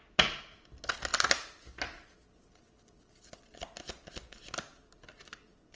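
A deck of oracle cards shuffled by hand, in several quick riffling bursts in the first half, then lighter clicks and taps as cards come out of the deck onto a wooden table.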